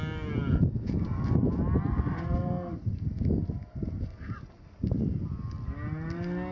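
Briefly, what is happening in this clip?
Heifers mooing, several calls from more than one animal, some overlapping, each rising and falling in pitch.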